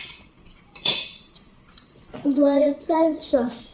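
Tableware clinking at a meal table: two sharp clinks about a second apart, each with a short ring, followed by a child talking softly.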